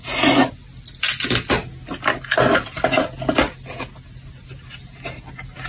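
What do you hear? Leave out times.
Small pine-wood box being pried open along its lid seam with a thin metal blade and handled.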